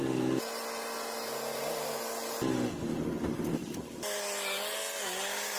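Diesel engines of heavy earthmoving machinery running, heard in short stretches that cut abruptly from one to the next every second or two. In the last stretch the engine note dips and then slowly falls.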